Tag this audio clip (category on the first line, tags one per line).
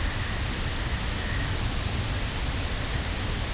Soundscapes > Nature
raspberry-pi
nature
soundscape
phenological-recording
alice-holt-forest
field-recording
meadow
natural-soundscape